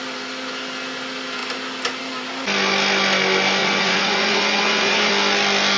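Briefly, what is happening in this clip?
Electric mixer grinder (mixie) running, grinding roasted dried chillies and spices into curry powder: a steady motor hum with a whirring grind.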